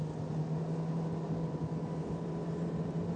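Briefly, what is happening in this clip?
Hidea 60 hp propeller outboard motor running steadily at speed, pushing the boat along on the plane, with water and wind rushing past, heard from aboard.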